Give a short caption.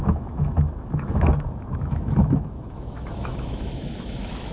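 Low rumbling with scattered knocks and splashes.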